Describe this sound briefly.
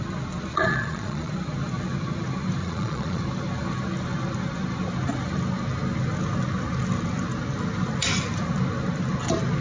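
Four sharp metallic clinks on a stainless steel pot as meat on the bone is handled and a spoon works through it. The first two ring briefly. Under them runs a steady low hum.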